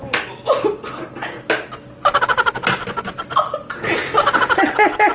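A few sharp clicks as the Pie Face game's handle is cranked. Then, from about one and a half seconds in, loud laughter from two boys breaks out and runs on.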